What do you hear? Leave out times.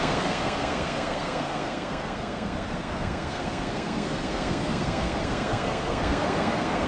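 Ocean surf breaking and washing up a sand beach in choppy water, the rush swelling and easing with each wave, with wind buffeting the microphone.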